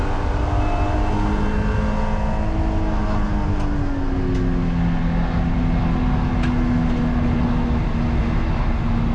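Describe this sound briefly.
BMW E36 M3's inline-six engine at full throttle, heard from inside the car's cabin. Its pitch climbs and breaks off again and again as the car accelerates through the gears.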